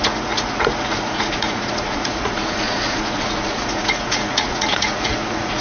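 Chopsticks stirring raw egg and tempura crumbs in a glass bowl, with faint, irregular clicks as the sticks tap the glass. A faint steady hum runs underneath.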